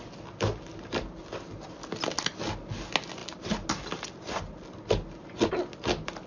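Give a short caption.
Pink slime kneaded and stretched by hand, giving off a dense, irregular run of sticky pops, clicks and crackles.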